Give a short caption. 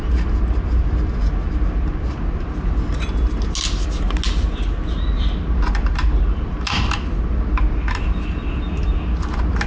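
Scattered small metal clicks and taps of pliers and a screwdriver working the wire terminals in a pump motor's terminal box, over a steady low rumble. A few brief bird chirps now and then.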